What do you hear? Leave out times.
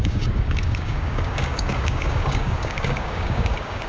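Wind rushing over the camera microphone on a hang glider in flight: a loud, steady, buffeting rumble.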